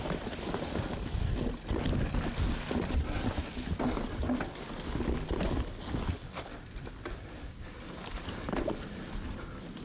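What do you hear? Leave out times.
Giant Trance 29 full-suspension mountain bike riding over a rocky trail strewn with dry leaves: tyres rolling through the leaves and over rocks, with frequent sharp knocks and rattles of the bike.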